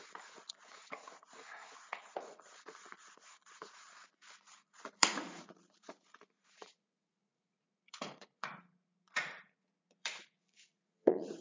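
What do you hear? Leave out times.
Whiteboard being erased with a hand-held duster.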